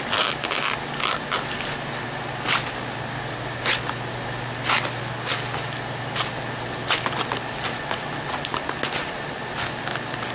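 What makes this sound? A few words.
cellophane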